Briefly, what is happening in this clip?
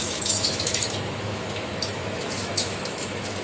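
Lemon squeezed in a metal hand-held lemon squeezer.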